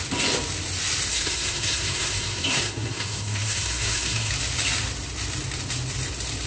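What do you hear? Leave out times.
Rice noodles (bihon) frying in a wok, a steady sizzle.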